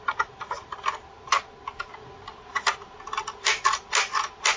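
Small plastic clicks and taps from handling a Roco model railway passenger coach, fingers working at its coupler and bogie. Scattered faint clicks at first, then a run of about six louder clicks, roughly three a second, from about three and a half seconds in.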